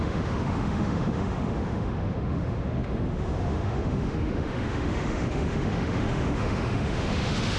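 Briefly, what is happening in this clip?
Skydiving freefall wind rushing over the microphone: a loud, steady, buffeting rush of air.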